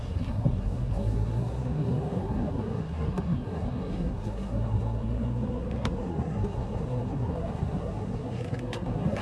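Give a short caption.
Inside the cabin of a Ford car driving on a wet road in the rain.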